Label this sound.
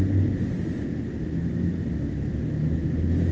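vehicle engine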